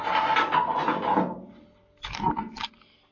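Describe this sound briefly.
Steel wire lift cable being pulled through a two-post hoist's sheet-steel post, scraping and clanking against the metal with a ringing rattle.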